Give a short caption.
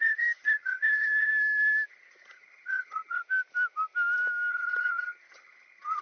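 A person whistling a tune: one clear note stepping up and down between held pitches, in phrases broken by short pauses.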